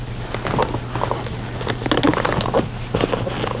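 Soft rustling of bed linens and light knocks as a training mannequin is shifted on a hospital bed, heard over a steady low hum.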